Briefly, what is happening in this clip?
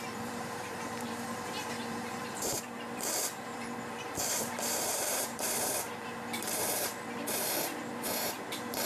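Electric arc welding on a steel frame.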